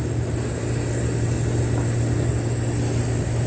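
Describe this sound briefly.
Steady low mechanical hum, with a constant thin high-pitched buzz of insects over it.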